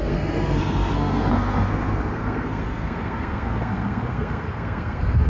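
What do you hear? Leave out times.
A car passing along the street.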